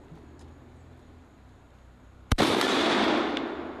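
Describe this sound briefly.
Beretta 1301 Tactical 12-gauge semi-automatic shotgun firing slugs.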